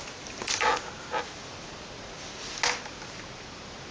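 A few sharp clicks and taps as small hand tools are handled: a screwdriver set aside and multimeter test probes picked up and placed. There are two strong clicks, a little under a second in and near three seconds, with a fainter tap between.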